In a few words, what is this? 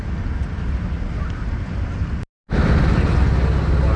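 engine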